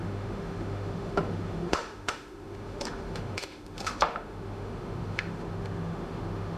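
An egg being cracked open one-handed over a water glass: a string of sharp clicks and taps of eggshell and glass, bunched together and loudest about four seconds in, over a low steady hum.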